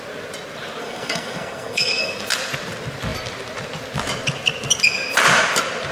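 Badminton rally: sharp racket strikes on the shuttlecock mixed with short squeaks of court shoes on the mat. The loudest hit comes about five seconds in and is followed by a brief rush of noise.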